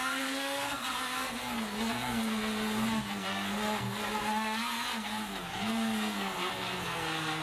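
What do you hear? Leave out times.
Supercharged Lotus Exige race car's engine at speed on track, heard from inside the cockpit. Its pitch climbs under acceleration and falls back several times.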